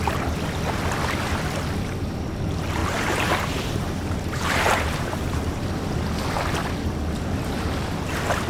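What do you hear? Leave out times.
Small waves lapping on a sandy beach.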